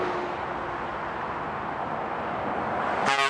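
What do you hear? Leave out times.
Lorries passing at motorway speed with a steady rush of tyre and engine noise, and horns tooting several times.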